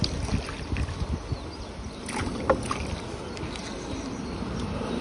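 Wind buffeting the microphone with a steady low rumble, and a few small splashes of a hooked fish struggling at the surface, clearest about two to two and a half seconds in.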